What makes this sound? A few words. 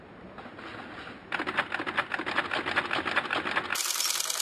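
camera shutter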